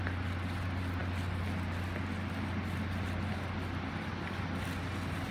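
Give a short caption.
Taiwan Railway DR3000-series diesel multiple unit pulling slowly into the platform, its diesel engines running with a steady low drone.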